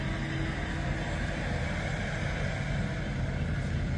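An engine running steadily nearby, a low even rumble.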